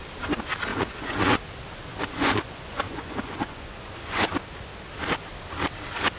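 Hammer and screwdriver blows knocking and cracking on a smashed CRT television's plastic casing and tube, about a dozen irregular strikes played backwards, so each one swells up and cuts off suddenly.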